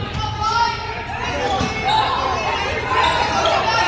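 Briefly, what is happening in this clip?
A basketball being dribbled on a hardwood gym floor, amid voices calling out across the echoing gym.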